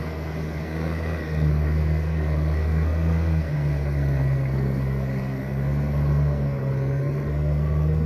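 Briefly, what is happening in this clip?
Diesel farm tractor engine running under load while pulling a rotary tiller through a rice paddy, its pitch wavering up and down as the load changes.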